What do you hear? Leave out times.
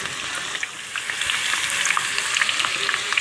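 Besan-coated okra deep-frying in hot ghee in a clay karahi.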